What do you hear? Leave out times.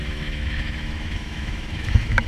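Small motorcycle or scooter engine running and pulling away, its pitch climbing a few times as it picks up speed. Steady wind and road rumble on the microphone run underneath.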